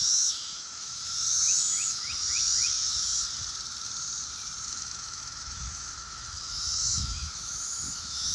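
Chorus of Brood X periodical cicadas: a steady droning whine underneath, with higher buzzing calls that swell and fade every second or two. Low rumbles of wind on the microphone come and go, loudest about six and a half seconds in.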